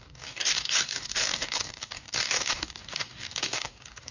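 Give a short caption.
A Magic.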